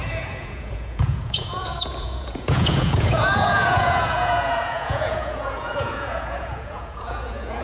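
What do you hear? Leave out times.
A volleyball rally in a large echoing gym. After a quieter stretch of background chatter.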